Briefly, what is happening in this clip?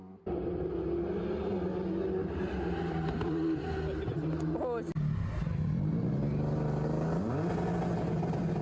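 Rally car engines revving hard and accelerating along a stage, across several short clips, with the pitch climbing and falling through gear changes.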